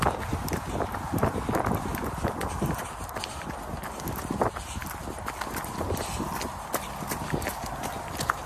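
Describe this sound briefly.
Footsteps of a person moving fast along a path, a regular series of thuds.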